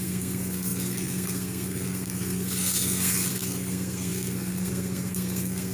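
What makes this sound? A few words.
frying food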